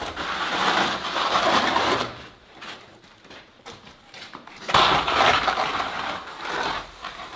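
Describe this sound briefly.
A straightedge scraped over freshly sprayed, wet plaster in about four long strokes, levelling the sprayed base coat so no bumps remain.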